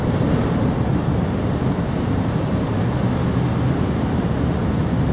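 Steady rushing background noise with no distinct events; no sound from the cats stands out.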